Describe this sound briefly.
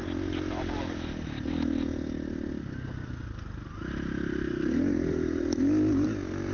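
KTM enduro dirt bike's engine running as it is ridden, revs rising and falling with the throttle.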